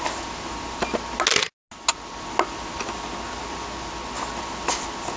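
Mostly quiet room with a steady camcorder hiss and faint whine. A few sharp clicks come around a second in, and the sound cuts out for a moment just before two seconds, then returns. Two more single clicks follow soon after.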